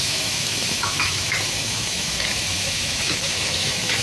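Marinated chicken pieces sizzling on a charcoal grill: a steady hiss with scattered short crackles and pops.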